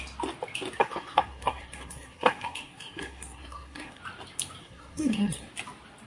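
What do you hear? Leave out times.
Close, wet eating sounds: chewing and lip-smacking clicks as someone eats petai beans dipped in chilli sambal, with rice.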